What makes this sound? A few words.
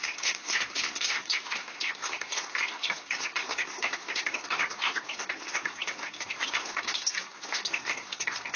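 applause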